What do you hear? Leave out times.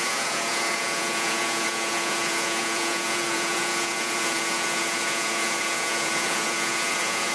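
Pneumatic vacuum conveyor for plastic resin running steadily: a loud, even rush of air with a steady hum under it as it draws resin into a silo.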